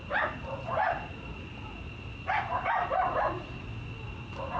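A dog barking in short barks: two single barks, then a quick run of four about halfway, and one more near the end.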